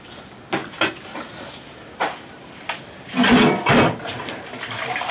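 Clatter of metal cookware: a few light knocks and clinks, then two louder knocks close together about three and a half seconds in as a pot is set into a large metal basin.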